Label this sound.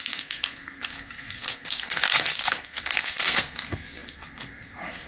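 foil wrapper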